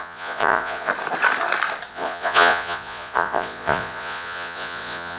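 Hands opening and handling a cardboard hockey card box (2011-12 Panini Rookie Anthology): a quick run of cardboard crackles, rustles and knocks, the last of them about three and a half seconds in as the box is set down on a glass tabletop.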